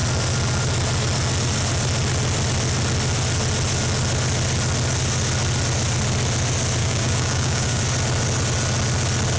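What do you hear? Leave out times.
Class 56 diesel locomotive 56101's Ruston-Paxman 16-cylinder engine running steadily under load test, a loud, heavy, evenly pulsing engine note with a high whine that slowly rises in pitch.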